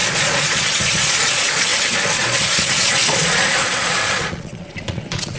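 Kitchen tap running onto dried red kidney beans in a plastic colander, a steady rush of water that stops about four and a half seconds in. After it, the colander is moved and the wet beans shift about inside it with a rough, uneven rustle.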